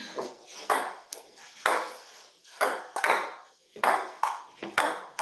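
Table tennis ball in a rally, clicking off the paddles and bouncing on the table, a sharp hit about every half second to a second.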